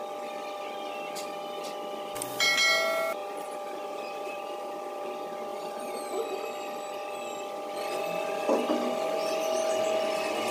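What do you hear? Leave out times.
Fast-forwarded background sound: a faint steady electrical hum made of several even tones.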